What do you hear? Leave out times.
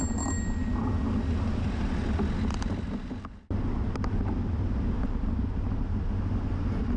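Heavy wind buffeting on the microphone of a camera mounted on a moving bicycle, over the rumble of city traffic.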